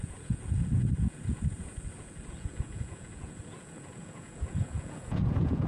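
Wind buffeting the microphone in irregular low gusts, much stronger near the end. Under it, a steady high-pitched drone cuts off suddenly about four and a half seconds in.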